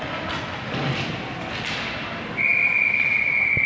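A steady, high, single-pitched whistle blast begins about two and a half seconds in and holds to the end, over a background of ice-rink noise. The whistle is typical of a coach's whistle stopping or starting a drill.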